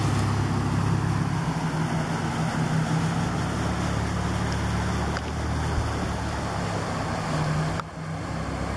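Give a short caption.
Torrential rain pouring down, with car engines running and tyres splashing through deep flood water on the road.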